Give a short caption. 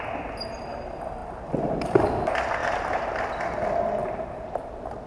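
Low murmur of spectators chatting in a gym hall, with a few light ping-pong ball bounces and clicks as a player gets ready to serve.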